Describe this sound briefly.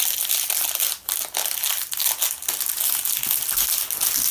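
A small shiny foil wrapper crinkling in irregular crackles as it is peeled open by hand.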